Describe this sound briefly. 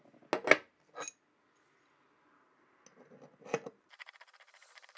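Flat steel bars handled against an aluminium belt-grinder tool arm: light metal clinks and taps.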